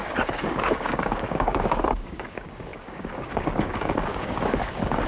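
Several horses galloping on a dirt trail, with a rapid, uneven clatter of hoofbeats.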